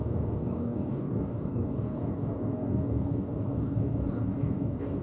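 The ferry Furutaka's diesel engines running steadily, a dense low drone heard from inside the passenger cabin as the boat gets under way, its hum rising slightly in pitch about one and a half seconds in.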